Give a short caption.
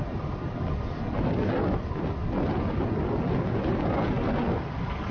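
Wind buffeting the microphone of a moving motorcycle: a steady low rumble with irregular gusts, over the bike's running and road noise.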